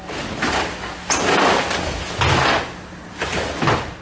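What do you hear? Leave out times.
Barefoot karate kata on a stage floor.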